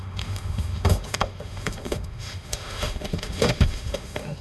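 Perforated aluminum gutter guard being handled and set into the end of a gutter: light scattered metal clicks and taps, with two sharper knocks in quick succession near the end.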